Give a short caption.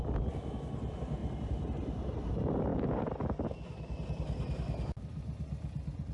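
Quad-bike (ATV) engine running as it rides a dirt track.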